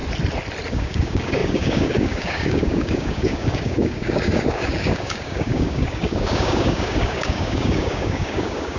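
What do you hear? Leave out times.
Wind rumbling on the microphone, with sea water washing over rocks.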